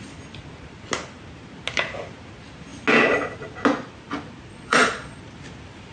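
About six sharp clicks and knocks as a large glass candle jar and its lid are handled and the lid is taken off and set down. The loudest, with a short ring, comes about two and a half seconds in.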